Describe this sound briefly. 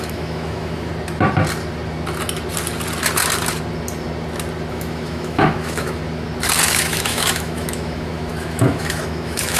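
Aluminium foil crinkling in several bursts as it is handled on glass pudding jars, and four sharp clinks spread through as the glass jars are set down on a metal wire cooling rack.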